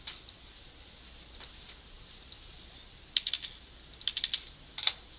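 Computer keyboard keystrokes, a few single taps and then short clusters of several keys at a time, as a line of code is commented out.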